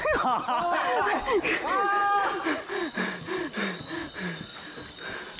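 Excited shouting and whooping voices, one held shout about one and a half seconds in, then a run of short laughing syllables falling in pitch.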